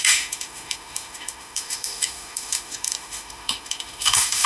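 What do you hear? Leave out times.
Small screws being driven back into a graphics card's backplate and bracket with a precision screwdriver: scattered sharp clicks and taps of metal and plastic as the card is handled.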